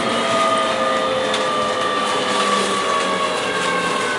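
Keio 7000-series electric train heard from inside the car while slowing into a station: the traction motor whine falls slowly and steadily in pitch under braking, over a steady running rumble with a few faint clicks.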